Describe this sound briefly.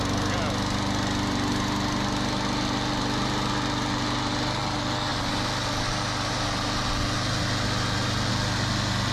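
Troy-Bilt TB230 walk-behind lawn mower's Briggs & Stratton engine cold-starting on a pull of the recoil starter after a few weeks unused.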